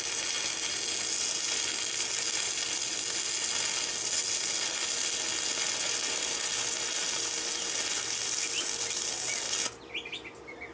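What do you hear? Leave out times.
Stick (arc) welder burning an electrode on steel.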